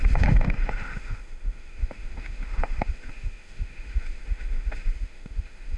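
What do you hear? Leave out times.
Mountain bike descending rough rocky singletrack: wind rumbling on the microphone, with constant clatter and knocks as the tyres, chain and frame go over rocks and roots.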